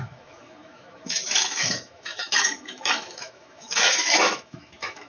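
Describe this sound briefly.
Trading cards being handled and shuffled over a glass counter: light clicks and taps of cards on the glass, with a few longer rustling swishes of card stock.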